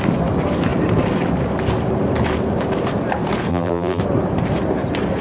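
Steady outdoor background noise with a few faint clicks or knocks scattered through it.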